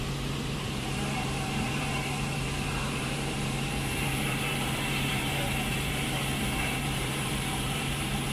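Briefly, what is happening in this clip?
Helicopter engine and rotor drone heard from inside the cabin in flight: a loud, steady hum with a strong low tone.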